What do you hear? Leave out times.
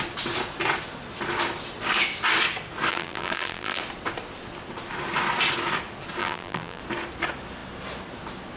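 A spatula spreading a candy-coated mix of pretzel sticks and cereal over a parchment-lined metal baking sheet.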